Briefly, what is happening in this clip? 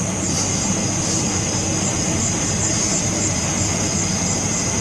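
Crickets trilling steadily and high-pitched.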